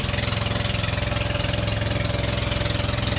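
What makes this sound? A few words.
boat engine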